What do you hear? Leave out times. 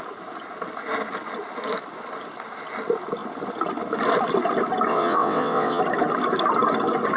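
Scuba diver breathing through a regulator underwater, heard through the camera housing.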